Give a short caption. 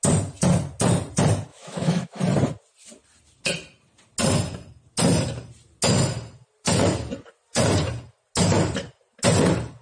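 Hammer blows driving a crankshaft bearing into its housing in an aluminium motorcycle crankcase.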